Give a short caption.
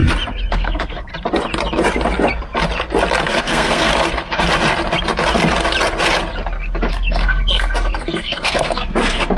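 A flock of young Rhode Island Red chickens clucking and peeping while they feed, with many short taps from their beaks pecking at the feeder and the ground.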